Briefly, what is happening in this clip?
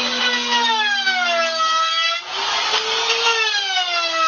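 Electric trim router routing a profile along the edge of a plywood board.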